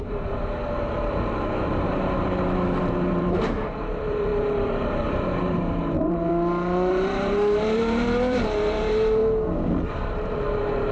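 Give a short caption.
Ferrari 812 GTS's 6.5-litre naturally aspirated V12 through a Novitec exhaust, heard from the driver's seat.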